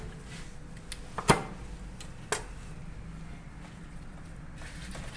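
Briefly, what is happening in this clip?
A long kitchen knife chopping through a bamboo skewer onto a wooden cutting board: three sharp knocks.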